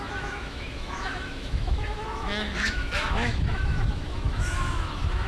Berliner zoo - ducks and other birds